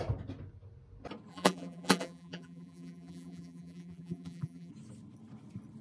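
Spatula stirring a moist bulgur mixture in a glass bowl: soft, steady scraping with small ticks. Two sharp knocks come about one and a half seconds in, half a second apart.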